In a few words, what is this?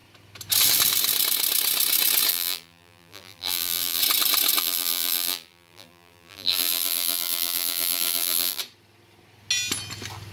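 impact wrench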